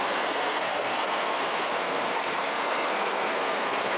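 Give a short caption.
Creek water rushing over granite ledges in a steady whitewater hiss. The level and tone shift abruptly a few times.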